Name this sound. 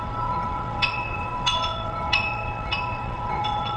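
wind chime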